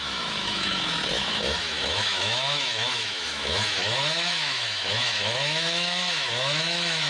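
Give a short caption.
Husqvarna 395XP two-stroke chainsaw being revved in short bursts over and over as it cuts teak wood.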